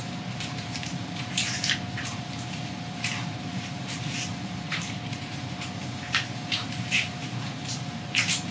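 Steady room hum with one constant tone, and scattered short, light clicks and squeaks at irregular intervals.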